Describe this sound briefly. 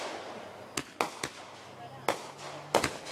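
Consumer aerial fireworks going off in quick succession: many sharp pops and crackles throughout.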